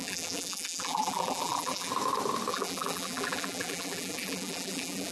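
Hot apricot jam being poured from a Thermochef jug into a glass jar: faint pouring and dripping with small clicks, busiest over the first three seconds and then thinning out.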